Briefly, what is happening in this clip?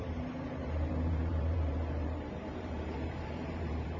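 Kawasemi Yamasemi KiHa 47-based diesel railcar pulling away from the platform.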